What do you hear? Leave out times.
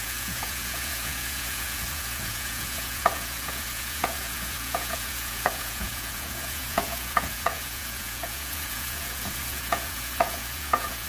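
A sharp knock.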